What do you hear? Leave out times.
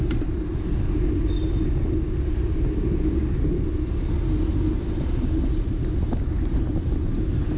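Steady rumble of a moving vehicle, with a few sharp knocks.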